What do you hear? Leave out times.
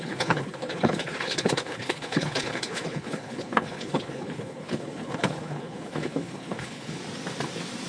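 Water spray drumming and spattering on a car in a car wash, a dense steady rush with many irregular sharp ticks.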